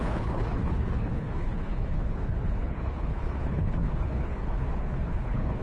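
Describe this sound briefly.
Car driving at a steady speed, heard from inside the cabin: a constant low engine hum with tyre and road noise.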